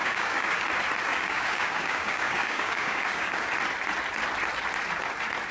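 Audience applauding steadily, the clapping beginning to thin into more separate claps near the end.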